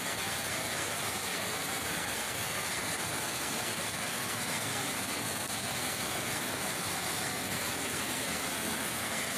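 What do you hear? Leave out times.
Steady rushing of running water in a small stone-walled channel, an even hiss with no breaks.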